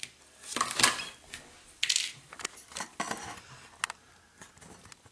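Handling noise: a few short rustling, clattering bursts and scattered light clicks as a small plastic RC car is picked up and set on a tabletop, with an arm moving close to the microphone.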